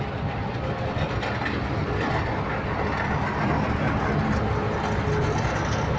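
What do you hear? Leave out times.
A construction-waste crushing plant running.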